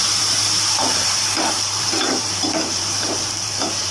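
Diced potatoes sizzling in hot oil in a frying pan, with a spoon scraping and knocking against the pan several times from about a second in as they are stirred.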